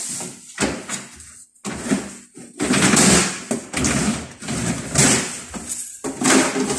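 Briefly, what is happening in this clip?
Plastic refrigerator drawers being pulled open, slid shut and rummaged through, with a string of sharp knocks and clatters.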